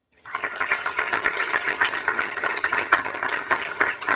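Audience applauding, a dense patter of many hands clapping that starts about half a second in.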